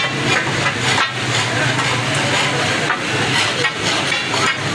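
A metal spatula scraping and knocking on a large tawa griddle, with a sharp clack every second or so, over the steady sizzle of an egg-and-shami mixture frying.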